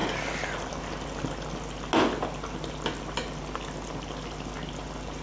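Steel ladle stirring and lifting thick beef curry gravy in a large metal pot, with one sharp clink of ladle against the pot about one and a half seconds in and a few lighter taps. The gravy bubbles gently underneath.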